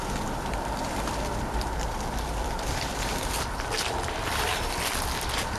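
A few faint footsteps and rustles on dry leaf litter, heard as scattered soft clicks over a steady low outdoor rumble.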